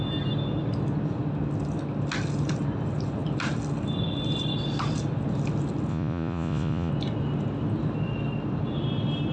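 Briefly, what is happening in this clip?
Wet chewing and mouth sounds of eating rice and curry by hand, with squishy fingers-in-food noises and scattered sharp clicks, over a steady low hum.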